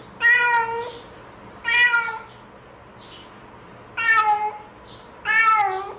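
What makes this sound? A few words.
cat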